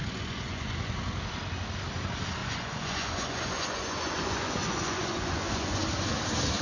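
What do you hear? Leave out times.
Twin-engine widebody jet airliner flying low overhead on final approach with its landing gear down.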